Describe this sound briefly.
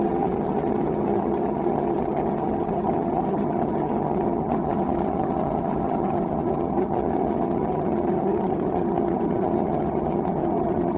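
LiAZ 6213.22 articulated diesel city bus running steadily, heard from inside the cabin: a steady engine drone with a few even tones over a low rumble.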